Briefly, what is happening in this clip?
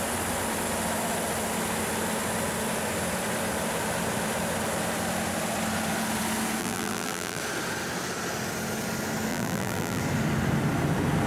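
The John Deere 6135HF485 six-cylinder diesel engine of a Baldor 350 kW generator set running steadily at constant speed, with a steady whine over the engine note.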